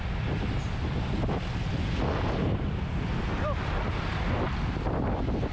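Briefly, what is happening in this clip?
Steady wind noise buffeting the microphone of a camera on a road bike riding at about 38 km/h in a pack.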